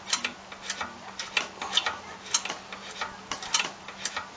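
Stiff, gummed-up throttle linkage on an old Honda pressure washer engine being worked back and forth by hand to free it, giving a string of sharp, irregular metal clicks and clacks, about three to four a second.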